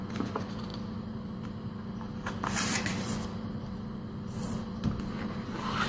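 A sheet of origami paper being folded and creased by hand, rustling and crinkling in short bursts, loudest about two and a half seconds in and again near the end.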